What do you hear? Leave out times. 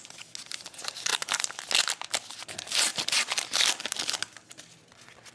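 A trading-card pack wrapper being torn open and crinkled by hand.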